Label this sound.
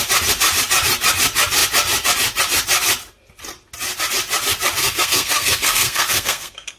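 box grater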